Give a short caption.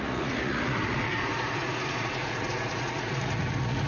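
Oven running while a cake bakes inside.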